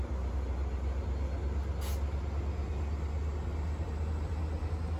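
Metra diesel passenger locomotives moving slowly past, their engines giving a loud, steady low drone. A brief hiss of air comes about two seconds in.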